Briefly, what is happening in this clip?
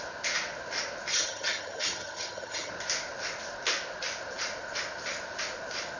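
Kitchen utensil noise at the counter.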